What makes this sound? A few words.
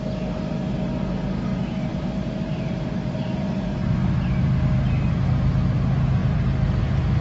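diesel locomotive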